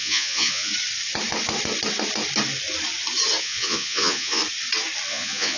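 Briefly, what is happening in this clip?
Spatula stirring and scraping chopped spring onion and red chili in a hot wok: irregular scrapes and taps of the spatula on the pan over a steady frying hiss.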